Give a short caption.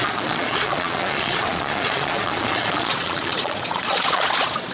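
Shallow stream running over rocks, a steady rush.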